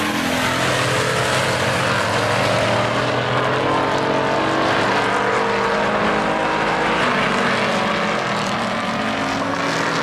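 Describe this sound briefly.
Several pickup race trucks' engines running at race speed around an oval, several engine notes at once rising and falling as the trucks lap and pass.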